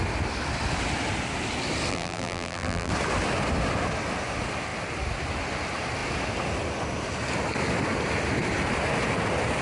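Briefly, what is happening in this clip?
Small waves breaking and washing up onto a sandy beach.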